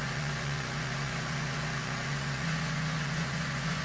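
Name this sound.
excavator engine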